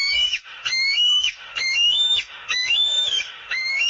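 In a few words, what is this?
bald eagle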